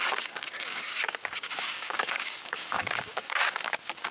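Footsteps crunching on crusted snow: a run of irregular crunches and scrapes, heaviest in the last second and a half.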